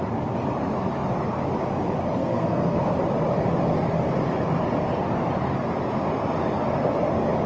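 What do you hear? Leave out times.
Steady hum of distant city traffic.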